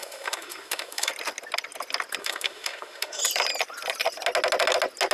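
Tools clicking and knocking on metal and wood as a small boat engine is fixed to its wooden mount, then, about four seconds in, nearly a second of fast, even mechanical rattling.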